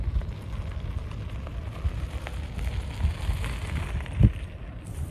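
Wind gusting over the microphone as a low, uneven rumble, with scattered crackles and pops from houses burning in the wildfire. One sharper pop stands out about three-quarters of the way through.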